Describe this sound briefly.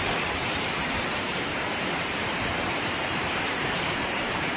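Hail and heavy rain pelting down on streets and parked cars, a dense steady hiss.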